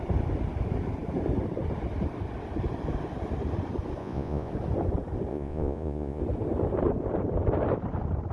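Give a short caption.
Ocean surf washing up a sandy beach, swelling and easing as the waves come in, with wind buffeting the microphone.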